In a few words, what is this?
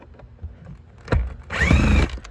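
impact driver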